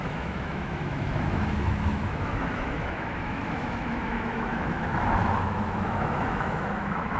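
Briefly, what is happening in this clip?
Road traffic running steadily, with vehicles passing by.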